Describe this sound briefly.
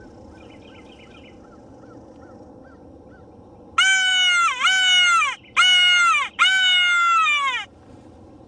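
Hunter's crow call blown in four loud caws, each falling in pitch, the last drawn out longest. It is used as a locator call to shock a gobbler into gobbling.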